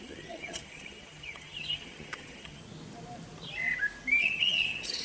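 A songbird chirping: a few faint short calls, then a louder run of high, sliding chirps and a warbled phrase about four seconds in.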